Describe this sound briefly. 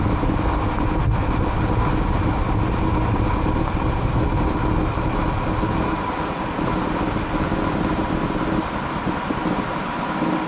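Wind buffeting an action camera's microphone: a steady rumbling noise that comes and goes in long stretches.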